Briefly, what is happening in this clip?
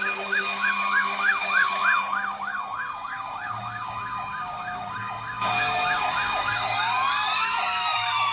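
Fire truck sirens.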